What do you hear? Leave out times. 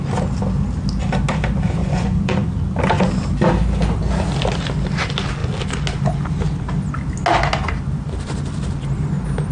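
Light clicks and knocks of a painting board and its bulldog clips being handled and set on a wooden easel, with a few sharper clicks.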